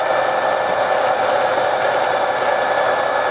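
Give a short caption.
Detroit Diesel Series 60 engine of an MCI D4500 coach bus, heard from inside the bus while it runs: a steady machine drone. The recording has been processed to cancel passengers' talk, which leaves the drone thin and oddly coloured, with little low rumble.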